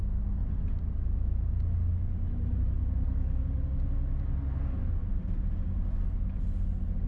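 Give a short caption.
ADL Enviro400 double-decker bus running on the road: a steady low engine rumble whose drone shifts up and down in pitch.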